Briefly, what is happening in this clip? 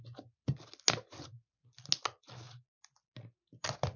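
Purple glossy slime being kneaded, squeezed and poked by hand: a string of short, irregular wet squelches and air-pocket pops.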